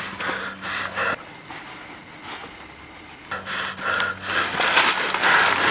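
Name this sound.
footsteps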